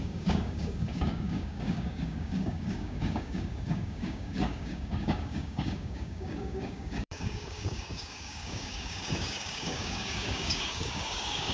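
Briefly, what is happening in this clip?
Heritage train passing slowly: carriage wheels clicking over rail joints with a low rumble.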